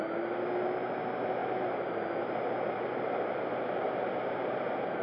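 FMS P-40B Tomahawk RC plane's electric motor and propeller whining in flight, rising in pitch as the throttle comes up at the start, holding steady, then easing slightly near the end. A steady rush of wind over the onboard microphone sits under the whine.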